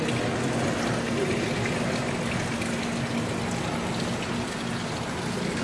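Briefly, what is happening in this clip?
Water from a stone wall fountain trickling and splashing steadily into its basin, with a faint steady hum underneath.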